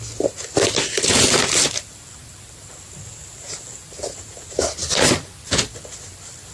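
Rustling and scratching of hands handling a crocheted yarn doll while sewing its hair on with a needle: a cluster of noisy scrapes about half a second in and another around four and a half seconds in.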